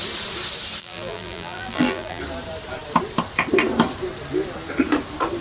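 Water on a hot cast-iron dosa griddle hissing loudly into steam as it is wiped with a wet cloth; the hiss fades away after about a second. Then a series of sharp clicks and knocks follows.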